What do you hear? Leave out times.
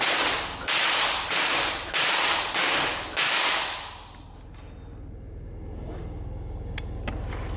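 A rope swung beside a horse, making a series of sharp swishes in two runs.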